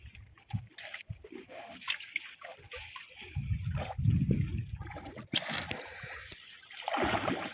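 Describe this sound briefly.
Water splashing and dripping with scattered knocks as a fishing net is hauled in by hand.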